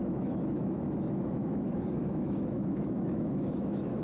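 Steady cabin noise of a Boeing 737 airliner in flight: jet engines and rushing air heard from inside the cabin as an even, low rush that does not change.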